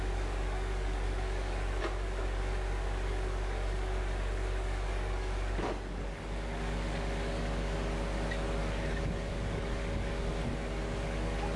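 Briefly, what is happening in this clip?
Steady drone of an idling truck engine, with a few faint clicks.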